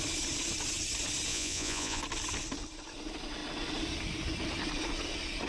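Onboard sound of an Intense Sniper cross-country mountain bike coasting fast down a dusty dirt singletrack: steady wind rush and rumble on the camera microphone over the hiss of tyres rolling on loose dirt, with a few brief knocks as the bike goes over bumps.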